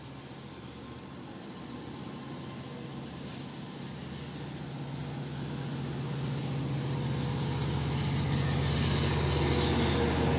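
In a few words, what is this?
diesel train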